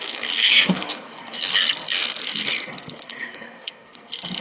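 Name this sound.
fishing reel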